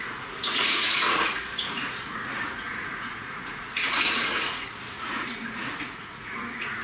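Mop head being worked and wrung in a bucket of water: two splashing swishes, about half a second in and again about four seconds in, with faint water sounds between.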